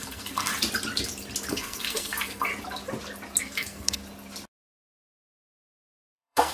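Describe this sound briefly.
Call ducklings paddling and dabbling in shallow bathtub water: a constant patter of small splashes and drips.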